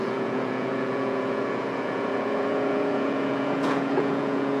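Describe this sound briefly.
Running sound inside a JR Kyushu 415 series 1500-subseries electric multiple unit, recorded in motor car MoHa 415-1512: a steady hum of several held tones over the rumble of the train under way.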